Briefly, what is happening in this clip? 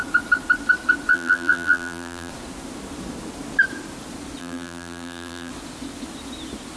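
Ruddy-breasted crake calling.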